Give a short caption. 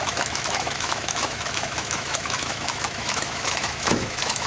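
Horses' hooves clip-clopping, many overlapping steps, over a vehicle engine idling steadily underneath.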